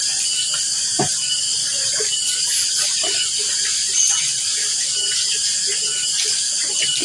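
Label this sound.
insects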